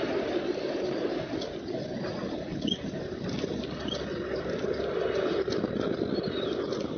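Steady rushing noise on a bald eagle nest camera's outdoor microphone, with two faint short high chirps about three seconds in and a few light clicks.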